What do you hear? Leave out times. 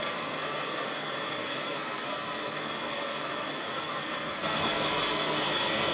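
Parked emergency vehicles idling: a steady engine hum with several steady tones.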